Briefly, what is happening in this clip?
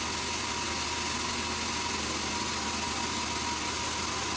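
Large band sawmill running steadily while its blade saws through a trembesi (rain tree) hardwood log: a constant machine hum under a high hiss.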